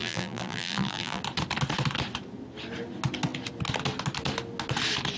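Typing on a computer keyboard: rapid, irregular key clicks, with a short pause a little before the middle.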